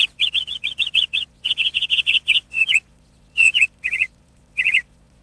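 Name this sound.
bird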